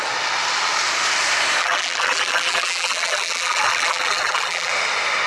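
Four jet engines of a Boeing 747-400 running as it rolls along a wet runway, a steady rushing noise that swells to its loudest about three seconds in and then eases as the aircraft passes.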